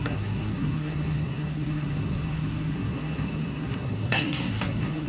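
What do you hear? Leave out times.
Metal parts clinking and knocking against the cast-iron cylinder casting of a small vertical steam engine as it is fitted up by hand.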